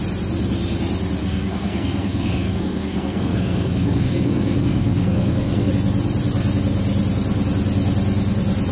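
Hapfo Performer 400-FU wood lathe spinning a large off-balance wooden blank at up to about 595 rpm with no balancer compensation, running with a steady hum and a fast, even pulsing from the imbalance. It gets slightly louder about four seconds in.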